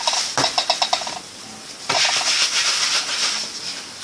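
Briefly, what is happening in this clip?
Hands handling and setting balls of dough down on a baking sheet: a few light knocks and taps.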